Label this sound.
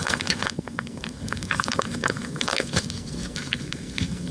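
plastic cup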